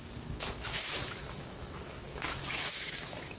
Sound effects > Natural elements and explosions
WATRSplsh-Samsung Galaxy Smartphone, CU Water, Jump In, Splash Nicholas Judy TDC
A jump in water splash.